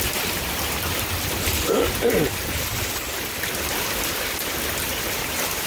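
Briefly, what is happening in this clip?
Steady rain falling, an even hiss of rain on surfaces.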